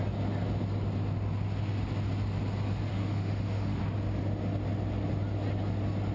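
Small propeller airplane's engine and propeller droning steadily in cruise, heard from inside the cockpit.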